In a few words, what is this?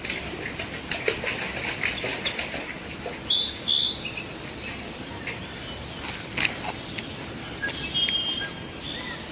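birds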